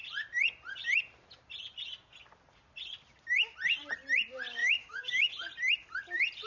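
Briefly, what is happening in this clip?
A bird calling.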